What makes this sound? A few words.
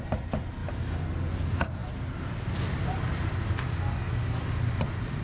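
meat chopping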